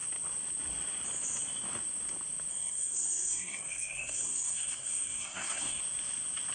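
A steady high-pitched insect drone, with a few short bird chirps around the middle, one of them a brief rising whistle.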